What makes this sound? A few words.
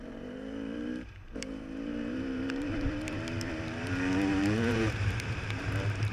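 motorcycle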